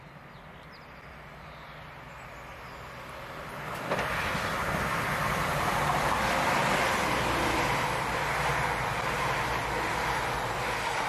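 East Midlands Railway Class 222 Meridian diesel multiple unit approaching and passing the platform: engine drone and wheel-on-rail noise growing steadily louder, with a sudden jump about three and a half seconds in, then staying loud as the train goes by.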